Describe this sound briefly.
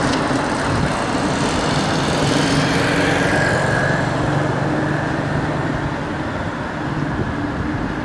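A historic tram's motors running as it moves, heard from inside the cab.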